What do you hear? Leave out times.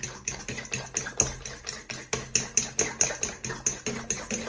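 A fork beating butter, sugar and eggs in a stainless steel mixing bowl.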